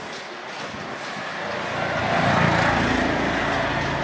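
A motor vehicle passing close by on the street, its noise swelling to a peak about two-thirds of the way through and then easing off.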